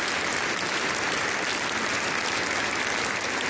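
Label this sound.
audience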